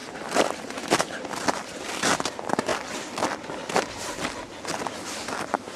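Footsteps crunching through dry snow at a steady walking pace, about two steps a second.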